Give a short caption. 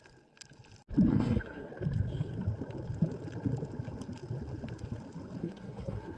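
Underwater ambience picked up through a stationary GoPro's waterproof housing: a steady wash of water movement with scattered faint clicks and crackles.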